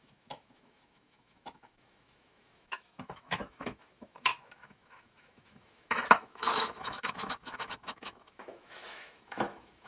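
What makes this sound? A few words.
cordless drill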